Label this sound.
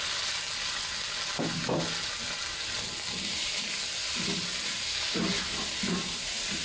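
stir-frying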